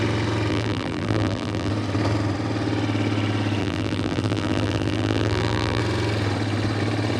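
2022 Brozz 250 Recon dual-sport motorcycle's 250 cc single-cylinder engine running steadily at low revs under light throttle as the bike rolls slowly in first gear.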